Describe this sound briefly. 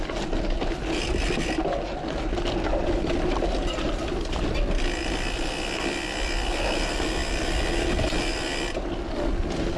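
Bicycle ridden over a rough track: the frame, drivetrain and freewheel clicking and rattling, with the tyres on the loose surface.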